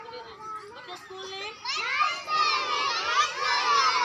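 A large group of young children shouting together in chorus, breaking in about halfway through after a quieter stretch with a single lower voice.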